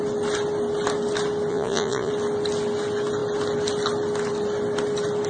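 A steady tone of one unchanging pitch, like a hum, held over faint hiss and cutting off abruptly near the end.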